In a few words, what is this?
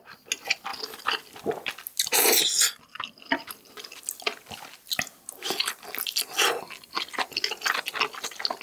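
eating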